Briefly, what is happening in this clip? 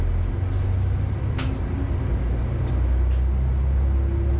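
Isumi Railway diesel railcar running along the line, a steady low engine and running rumble, with a few faint sharp ticks from the track.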